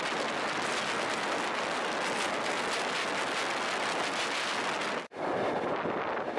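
Wind rushing over a microphone held out of the window of a moving passenger train, mixed with the train's running noise. The noise breaks off for an instant about two-thirds of the way through, then comes back lower-pitched and more uneven.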